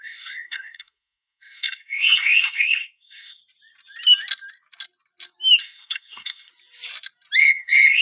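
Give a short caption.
Black-capped lory (nuri paltem) whistling: bursts of quick, high whistled notes repeated over and over with short pauses between.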